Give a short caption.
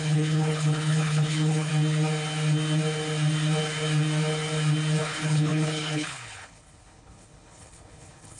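Handheld orbital sander running against a car door's painted panel, a steady humming drone.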